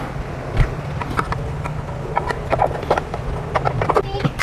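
Scattered light clicks and knocks at irregular moments as the plastic generator inlet and its cover are handled and pressed into the metal inlet box.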